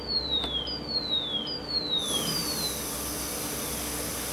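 Underwater speaker in a water tank playing repeating downward-sweeping chirps, just under one a second. About two seconds in, air starts blowing through the aeration hoses with a steady rushing hiss of bubbles, and the chirps fade away as the bubble cloud attenuates the sound.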